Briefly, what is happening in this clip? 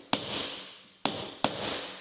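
Wood flooring strips being handled by hand: repeated sharp taps and knocks as boards are set down and pushed into place, with stretches of wood scraping and rubbing as a strip slides over the board beneath.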